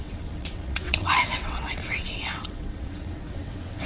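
Whispered speech: a voice whispering for a second or two after a few soft clicks, over a low steady hum.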